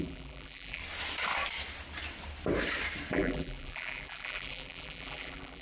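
Handling noise from a Powerfix aluminium spirit level being moved and set down on a cloth-covered surface: a few soft knocks with rubbing and rustling between them. The loudest knock comes about three seconds in.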